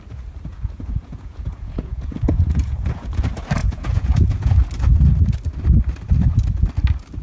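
Hoofbeats of a warmblood gelding cantering on a sand arena: a rhythm of low, dull thuds that grows louder from about two seconds in as the horse passes close by.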